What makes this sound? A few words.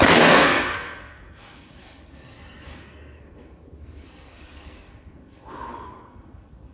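fan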